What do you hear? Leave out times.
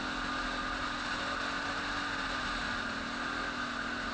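Quad bike (ATV) engine running as it is ridden along a dirt track.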